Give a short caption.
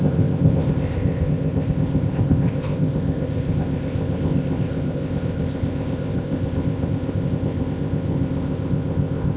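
Hakodate City type 719 tram running steadily along its line, heard from on board: a continuous low rumble of wheels and running gear.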